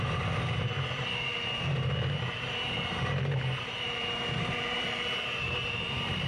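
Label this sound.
hand mixer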